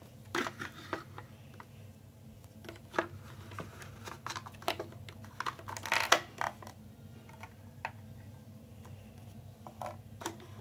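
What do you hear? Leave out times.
Small plastic toys and accessories being handled and set down on a wooden tabletop: scattered clicks, taps and light clattering, with a few brief rustling scrapes, over a steady low hum.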